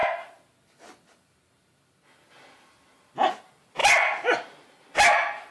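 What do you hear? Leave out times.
Pembroke Welsh Corgi barking.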